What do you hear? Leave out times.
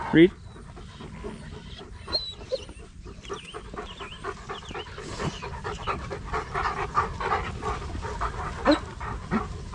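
A working sheepdog panting close by.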